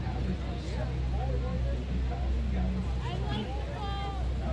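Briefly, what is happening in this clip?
A waterfall tour boat's engine droning low and steady under a crowd of passengers chattering on deck, with a constant rushing noise of water and wind over it.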